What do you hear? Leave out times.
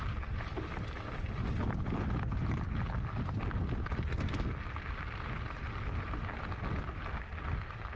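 Fatbike riding over a rough gravel track, heard from a handlebar-mounted action camera: a steady rumble of wind on the microphone with the fat tyres crunching over loose stones and the bike rattling.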